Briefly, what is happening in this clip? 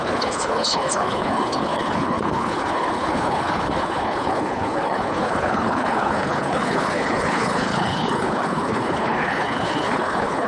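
Riding a scooter through dense city traffic: the steady run of its small engine under road and traffic noise, with short high horn beeps several times.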